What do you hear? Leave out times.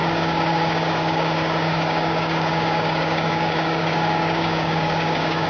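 John Deere 8260R tractor's six-cylinder diesel engine running steadily under load, pulling a disc harrow through the soil.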